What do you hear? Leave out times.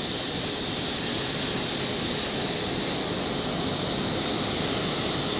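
Air ambulance helicopter running on the ground with its rotor turning: a steady, loud turbine whine over the rush of the rotor.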